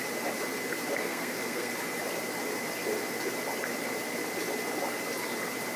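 Reef aquarium water circulating: steady bubbling and trickling with small scattered crackles, and a faint steady high tone.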